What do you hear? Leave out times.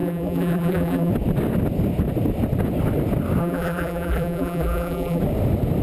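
Loud, steady wind buffeting the microphone of a camera moving fast downhill, mixed with the roar of longboard wheels rolling on asphalt.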